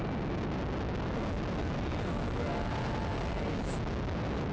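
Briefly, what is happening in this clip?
Steady rush of wind buffeting the microphone of a camera mounted on a hang glider's wing in flight, heaviest in the low end.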